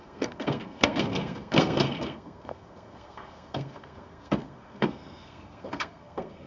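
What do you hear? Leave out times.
Knocks and clanks of a pit bike being lifted onto a pickup truck's tailgate and rack and shoved into place.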